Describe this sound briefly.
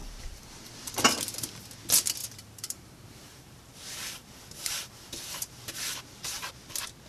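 Irregular light clicks, crackles and scraping from wax being worked onto a leather knife sheath lying on aluminium foil.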